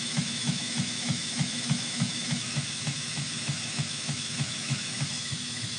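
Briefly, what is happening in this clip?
Belt grinder running with a knife blade held against the abrasive belt on a waterfall platen: a steady hiss of steel being ground.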